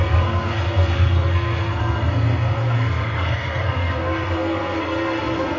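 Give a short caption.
Dirt late model race cars' engines running together in a pack, a steady loud drone whose pitch wavers slightly as the cars race on the dirt oval.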